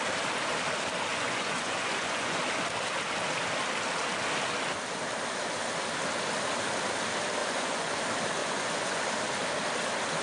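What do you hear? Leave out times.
Fast stream rushing over rocks.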